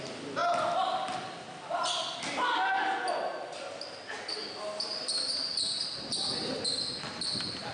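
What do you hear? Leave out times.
Basketball being dribbled on a hard gym court, with repeated sharp bounces, short high sneaker squeaks and crowd and player voices echoing in the hall.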